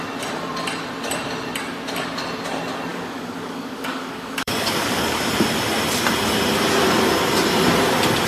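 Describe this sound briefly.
Card slitting and collating machine running with a steady mechanical clatter of rollers and feed.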